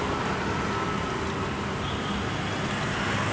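Steady road traffic noise from a street, an even rush of passing vehicles with no distinct events standing out.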